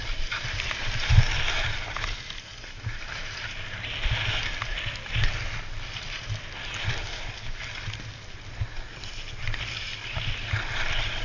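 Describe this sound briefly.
Skis scraping and hissing over snow, swelling with each turn, while wind buffets the camera microphone with a steady low rumble and scattered thumps.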